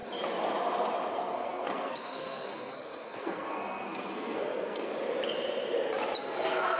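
A badminton rally in a large, echoing indoor hall: sharp cracks of rackets striking the shuttlecock every second or so, and short high squeaks of court shoes on the floor.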